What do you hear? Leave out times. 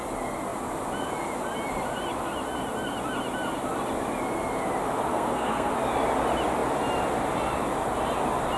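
Distant steady drone of a Cessna U206F Stationair's single piston engine high overhead, with birds calling in many short chirps over it.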